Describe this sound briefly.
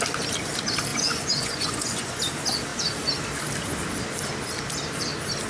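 Water sloshing and splashing in a plastic bucket as a hot copper transmission line is dipped in it to cool after silver-soldering, with birds chirping in the background.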